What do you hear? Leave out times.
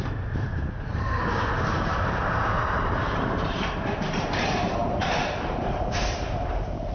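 Matterhorn Bobsleds coaster car, an Arrow Dynamics bobsled, running along its tubular steel track: a loud, continuous rumble of wheels on rails, broken by many sharp knocks and jolts from a very rough ride.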